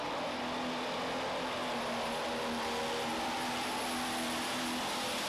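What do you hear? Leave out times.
Pro Stock pulling tractor's turbocharged diesel engine at full power down the track.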